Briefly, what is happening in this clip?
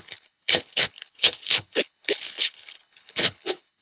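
Kitchen knife cutting tomatoes on a wooden cutting board.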